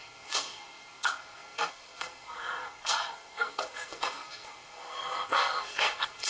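A person's hands making sharp snaps and slaps, about a dozen at an uneven pace, with soft breathy hiss between some of them.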